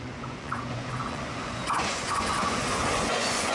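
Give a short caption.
Puyuma Express TEMU2000 tilting electric train passing through the station at speed.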